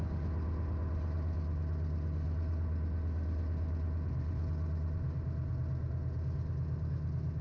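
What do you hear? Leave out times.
Diesel engine of an SNCF X3800 'Picasso' railcar running steadily, heard from inside the driver's cab.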